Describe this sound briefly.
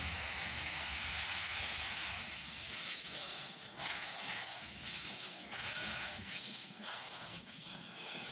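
Narrow-gauge steam locomotive blowing steam from its open cylinder drain cocks.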